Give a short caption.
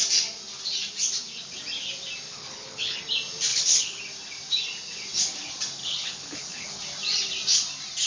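Small birds chirping over and over.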